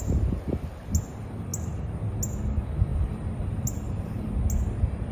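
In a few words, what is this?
rumble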